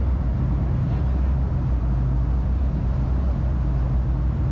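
Ferry boat's engine running under way with a steady low drone, while it belches black exhaust smoke: the engine is failing. Rushing wake water and wind noise run underneath.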